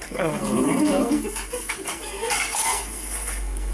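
A short wavering vocal sound in the first second or so, then scattered clinks of dishes and cutlery being handled, the sharpest nearly three seconds in.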